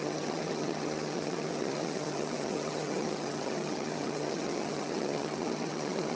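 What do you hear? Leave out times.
Steady rushing of a creek's small waterfall and rapids.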